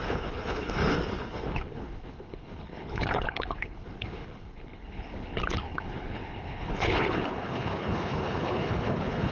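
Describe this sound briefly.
Ocean surf washing onto a sandy beach, a steady wash of breaking waves.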